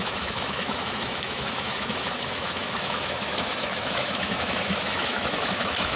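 Muddy rainwater runoff rushing down a small eroded channel: a steady, even rush of flowing water.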